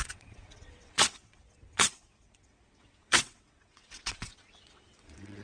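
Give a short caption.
Pneumatic coil roofing nailer firing nails through asphalt shingles.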